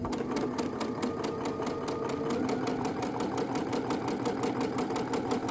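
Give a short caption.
Electric sewing machine stitching a seam.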